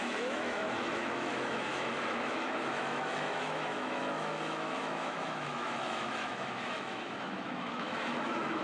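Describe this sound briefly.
A pack of street stock race cars running flat out around a paved oval, their engines rising and falling in pitch as they pass and power out of the turns, loud and continuous.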